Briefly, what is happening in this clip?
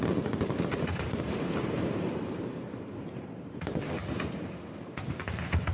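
Fireworks display: a dense barrage of bangs and crackling from bursting shells.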